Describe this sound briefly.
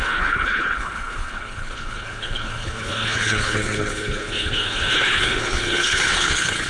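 Wind buffeting a bicycle-mounted action camera as the bike rolls along a road, with a car passing from about half-way through.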